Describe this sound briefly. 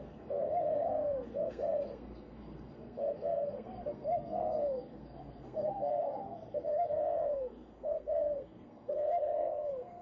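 Spotted dove cooing over and over, one short phrase of low coos after another with brief pauses between.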